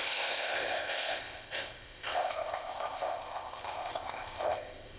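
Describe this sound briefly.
Boiling water poured from a vessel into a stainless steel pot of blended tomato soup.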